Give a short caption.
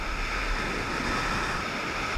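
Shore surf breaking and washing over the sand, a steady hiss of foam that swells and eases.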